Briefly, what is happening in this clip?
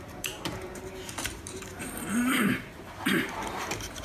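Irregular small clicks and taps, some in quick runs.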